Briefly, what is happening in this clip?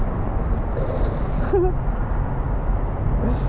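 Foul-hooked carp splashing at the surface beside the boat a few times, over a steady rushing noise.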